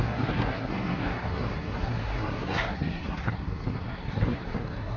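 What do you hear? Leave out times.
Heavy wind buffeting a GoPro microphone at downhill skiing speed, about 25–30 mph, heard as a steady low rumble. Under it the skis hiss over groomed snow.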